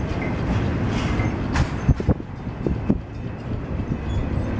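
Double-stack container train's well cars rolling past close by: a steady rumble of steel wheels on rail, broken by sharp knocks, the loudest a little under two seconds in. Faint high squealing tones come from the wheels.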